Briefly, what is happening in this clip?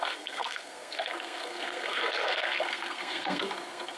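Wooden canoe paddle dipping and pulling through calm lake water.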